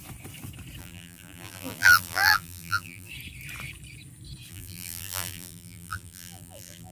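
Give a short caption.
Dog barking repeatedly at a rat burrow being dug out: a few scattered barks.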